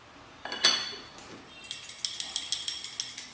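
A porcelain bowl clinks down onto its saucer about a second in. Then the covered bowl and saucer are shaken, rattling the game pieces inside in a quick run of ringing clinks, about six a second, for about a second and a half.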